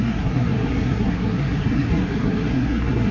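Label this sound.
car engine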